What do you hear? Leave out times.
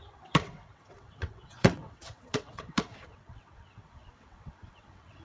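A basketball being dribbled on a paved driveway.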